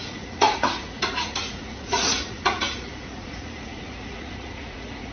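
A metal fork scraping and clinking against a small frying pan as shrimp are tipped out of it into a hot skillet, with a short burst of sizzling as they land. After about three seconds the clinking stops, leaving a steady low frying sizzle.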